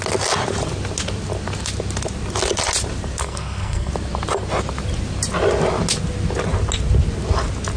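Cleaver chopping fresh green chili peppers on a wooden cutting board: irregular sharp knocks of the blade on the wood with crisp crunches of the peppers, one knock louder about halfway through. The chopping trails off near the end.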